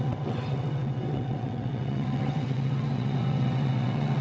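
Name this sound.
diesel locomotive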